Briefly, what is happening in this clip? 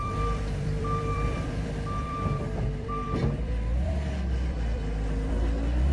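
Gehl R190 skid steer loader running with its sweeper broom attachment, the engine steady with a pitch that drifts up and down as it manoeuvres.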